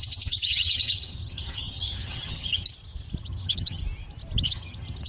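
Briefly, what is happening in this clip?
European goldfinch singing.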